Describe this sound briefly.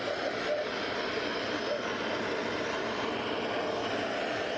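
Hand-held gas torch burning with a steady rushing hiss as its flame heats a copper boiler for silver soldering.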